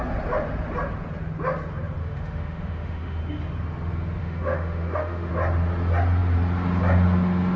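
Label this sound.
dog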